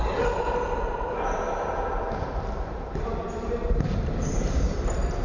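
Futsal game sounds in an echoing sports hall: the ball kicked and bouncing on the hard court floor, with players calling out.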